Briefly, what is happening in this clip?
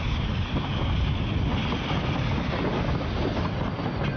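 NZR Ab class 4-6-2 steam locomotive and its carriages running past under steam, with the wheels clicking over the rail joints.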